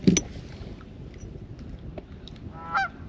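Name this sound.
goose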